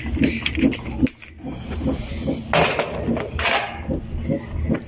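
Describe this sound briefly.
Metal tools and parts being handled: clinks, rattles and rustling.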